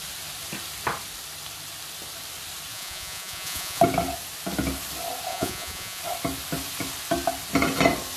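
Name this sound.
frying pan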